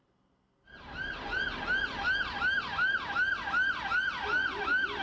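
Police car siren on a fast rising-and-falling sweep, about two and a half sweeps a second, cutting in about a second in. Near the end a much lower howler tone joins in the same rhythm.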